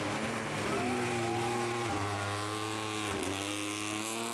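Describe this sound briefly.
Rally car engine revving hard through the gears, its pitch climbing and dropping several times as it accelerates, lifts and changes gear.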